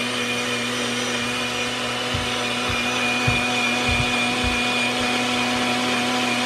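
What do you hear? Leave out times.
Personal cup-style blender's motor running steadily with a high whine, blending milk, banana, strawberries and ice cubes into a milkshake.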